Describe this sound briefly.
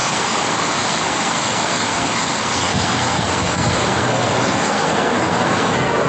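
Steady outdoor background noise.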